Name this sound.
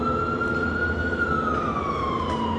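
siren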